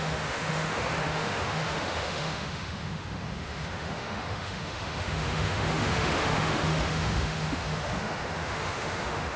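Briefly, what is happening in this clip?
Small, calm waves breaking and washing up a sandy beach.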